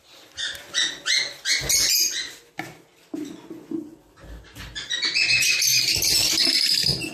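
Rosy-faced lovebirds calling: a run of short, high chirps, then a dense, high-pitched chatter in the last two or three seconds.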